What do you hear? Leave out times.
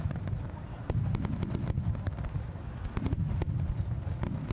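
Starmine fireworks display: aerial shells bursting in rapid succession.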